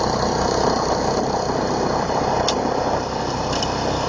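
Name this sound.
snowblower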